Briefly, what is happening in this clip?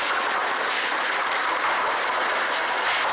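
Loud, steady din of sawmill machinery: the chain conveyors of a lumber sorting deck running and clattering, with fresh-sawn boards sliding along the chains.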